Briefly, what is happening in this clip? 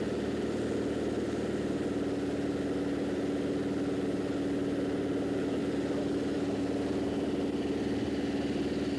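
Fire engines' motors running steadily at the fireground, driving the pumps that feed the hose lines.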